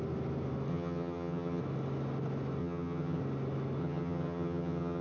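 Robinson R44 helicopter's piston engine and rotor running steadily, heard from inside the cabin: a loud, even drone with a constant low hum. It cuts in suddenly right at the start.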